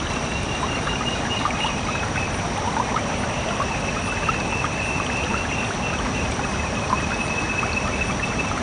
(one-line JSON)
{"title": "種瓜路50號, 埔里鎮桃米里 - Frogs and water sound", "date": "2016-07-14 00:29:00", "description": "Frogs and water sound\nZoom H2n MS+ XY", "latitude": "23.95", "longitude": "120.91", "altitude": "546", "timezone": "Asia/Taipei"}